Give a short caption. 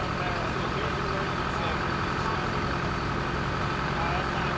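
Engine of a truck-mounted lattice-boom crane running steadily.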